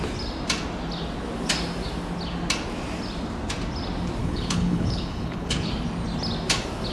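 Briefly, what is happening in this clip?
Eight-cylinder English Electric diesel engine of a CP 1400-class locomotive running with a steady low hum as the locomotive approaches slowly.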